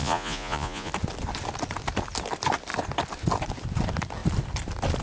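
Horse hooves clip-clopping at a walk, an uneven run of hoof strikes.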